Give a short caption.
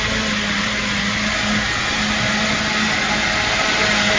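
Suzuki Samurai's 1.6-litre G16A four-cylinder engine with a Magnaflow exhaust, running under load as the truck pushes through deep mud, a steady drone growing louder as it comes closer.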